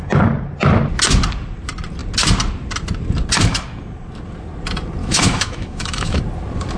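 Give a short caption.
Hammering on a wooden post.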